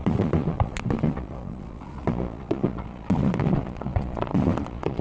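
Aerial firework shells bursting overhead: a rapid, irregular string of sharp bangs and crackles, several a second.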